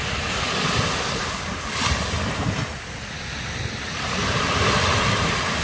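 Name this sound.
ocean waves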